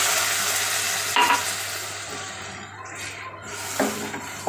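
Hot oil and spices in a metal kadhai sizzling just after water is poured in, the hiss dying away over about three seconds. A wooden spoon stirs the liquid, knocking sharply against the pan about a second in and lightly a couple of times near the end.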